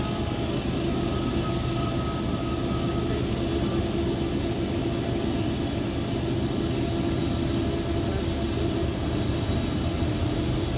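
Very long freight train running steadily: a continuous rumble with a constant droning hum on top.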